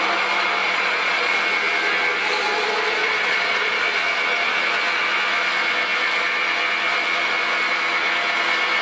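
Weiss WMP280V-F variable-speed metal lathe spinning up and then running steadily at about 580 rpm, a constant machine hum with a steady high whine over it.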